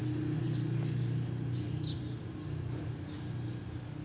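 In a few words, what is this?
vehicle engine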